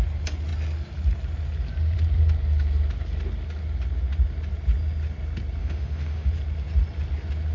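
High-pressure LPG gas burner burning under a cooking pot, a steady low rumble.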